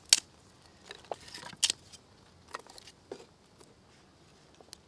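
Dry wooden sticks being put into a clay stove, clattering and knocking against one another in a scatter of sharp knocks. The loudest knocks come just after the start and near two seconds in.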